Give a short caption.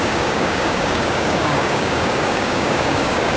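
Stream water rushing over smooth rock slabs and small cascades: a steady, even rush that does not change.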